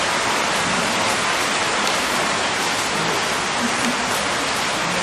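Thunderstorm rain pouring down steadily: an even hiss without a break.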